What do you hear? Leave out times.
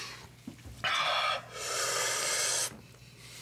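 A man breathing hard against the chili burn of an extremely hot sandwich.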